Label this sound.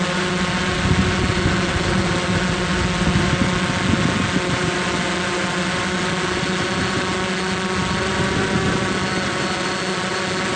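drone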